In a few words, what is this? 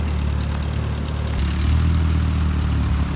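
machine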